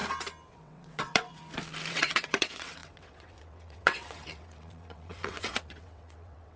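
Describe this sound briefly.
Camping cookware and utensils clinking and knocking as they are handled in a plastic storage box, with water running from the spigot of a collapsible water jug.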